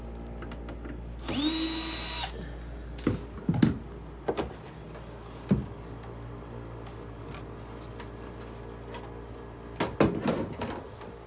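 A power screwdriver runs once for about a second, its motor whine rising then holding, followed by a few sharp knocks and a cluster of clatter as the dehumidifier's plastic casing and parts are handled, over a steady low hum.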